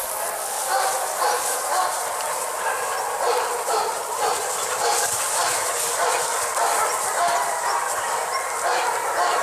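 A dog barking over and over, about two barks a second, starting about half a second in.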